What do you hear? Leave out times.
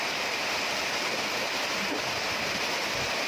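Small rocky jungle stream rushing and splashing steadily over stones in little cascades, with a couple of faint knocks.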